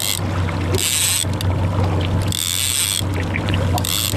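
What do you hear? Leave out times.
Small fishing boat's motor running at trolling speed with a steady low hum, while the angler fights a fish.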